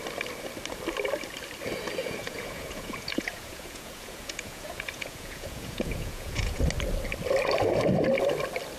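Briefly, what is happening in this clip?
Underwater sound through a submerged camera.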